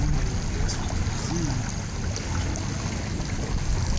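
Lakeshore ambience: wind rumbling on the microphone over small waves lapping at a gravel shore.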